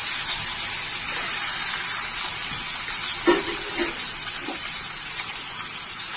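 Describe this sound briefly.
Rohu fish steaks sizzling as they are laid into a hot kadai with a thin film of oil.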